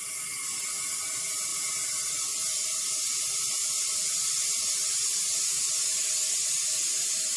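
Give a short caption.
Air hissing into an evacuated CRT picture tube through its opened neck as the vacuum is released.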